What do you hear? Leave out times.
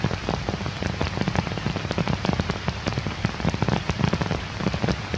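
Heavy rain falling steadily, a dense hiss of countless drop impacts that does not let up.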